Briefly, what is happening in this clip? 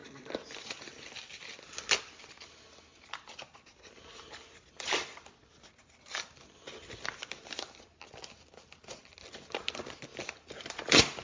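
A white mailing envelope being torn open and crumpled by hand: irregular short ripping and crinkling sounds.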